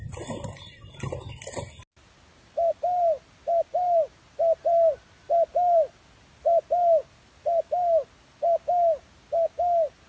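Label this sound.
dove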